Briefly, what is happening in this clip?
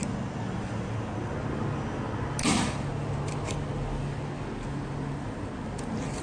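Sharp metallic clicks of a lock pick and tension wrench working in a car door lock cylinder.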